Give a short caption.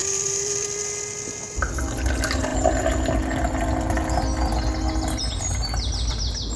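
A run of clicks and clinks.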